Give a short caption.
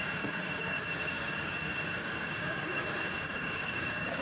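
Steady outdoor background noise with a thin, high, steady whine.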